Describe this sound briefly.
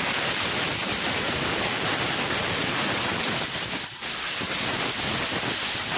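Compressed-air blow gun hissing steadily as it blasts dust out of a car's radiator and engine bay.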